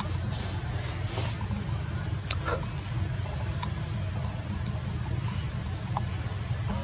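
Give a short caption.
Steady, high-pitched drone of insects in the tree canopy, with a low steady rumble underneath.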